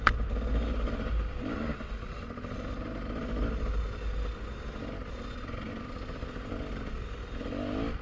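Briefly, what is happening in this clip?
Dirt bike engine running on a trail ride, rising and falling in pitch as the throttle is opened and closed, with rattling from the bike over rough ground.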